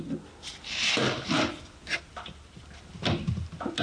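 A screwdriver clicking and scraping against the handbrake lever and return spring of a car's rear brake caliper as the spring is levered into place, with several short clicks and a sharp, loudest click near the end.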